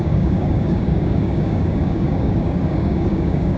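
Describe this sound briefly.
Steady low rumble inside a Boeing 767-300ER's passenger cabin, with light rattles.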